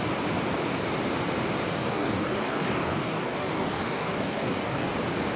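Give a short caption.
Ocean surf, a steady, even rush of waves breaking on the shore.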